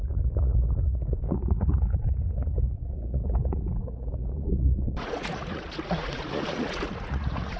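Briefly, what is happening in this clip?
Sea-kayak paddling on open water: paddle splashes and water slapping the hull, with small sharp knocks.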